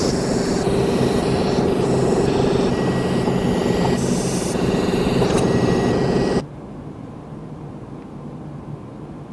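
TIG welding arc on a stainless steel exhaust collector: a steady buzzing hiss with a steady tone under it. It stops about six and a half seconds in, leaving only faint room hiss.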